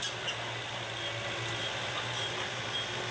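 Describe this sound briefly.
Diesel engine of a small crawler bulldozer running steadily while it pushes soil, with a dump truck's engine running alongside.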